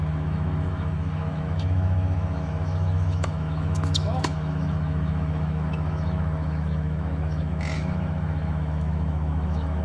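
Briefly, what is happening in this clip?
Tennis rally: a ball struck by rackets and bouncing on the hard court.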